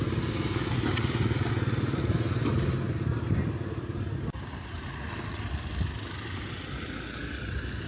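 Small motorcycle engine running close by with a fast, even pulse. It drops suddenly in level about halfway through and carries on quieter.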